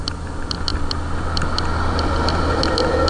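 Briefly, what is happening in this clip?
Riding a motor scooter: steady wind and road rumble on the microphone under a fast, even rattle of small clicks, like something loose shaking on the bike or camera mount.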